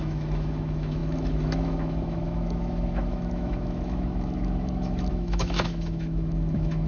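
Toyota Land Cruiser 100's V8 engine pulling steadily under load as the truck climbs a rough dirt track, heard from inside the cabin. A short cluster of knocks comes about five and a half seconds in.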